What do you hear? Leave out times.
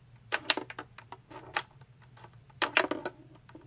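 Plastic desktop pinball toy in play: flippers clacking as the buttons are pressed and the ball rattling around the playfield. The clacks come in quick bunches.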